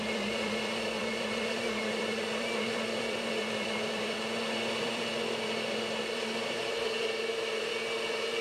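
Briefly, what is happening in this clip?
Electric blender running steadily at one speed, puréeing a marinade of garlic, onion, bell pepper, soy sauce, lemon juice and oil.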